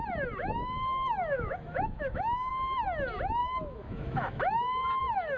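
Siren of a 1987 Hino / Unipower Stryker airport crash tender responding, repeatedly sweeping up, holding briefly and falling about once a second, over the low rumble of the truck.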